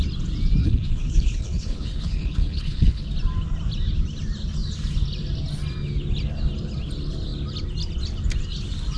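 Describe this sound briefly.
Water sloshing and lapping along the hull of a moving fishing kayak.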